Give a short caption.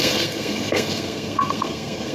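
Kitchen knife knocking on a wooden cutting board while slicing shallots.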